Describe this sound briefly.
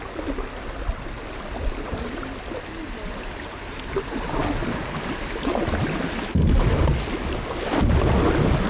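Kayak paddled through a shallow river riffle.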